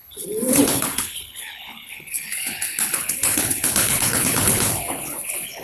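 Domestic pigeon cooing in courtship: one bowing coo about half a second in and another near the end. In between come a few seconds of rapid ticking and rustling from the birds' scuffling and wing movement.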